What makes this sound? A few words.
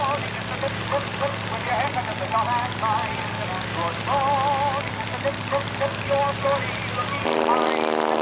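aircraft engine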